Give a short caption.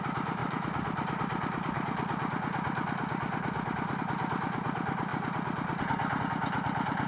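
Engine of a well-drilling rig running steadily.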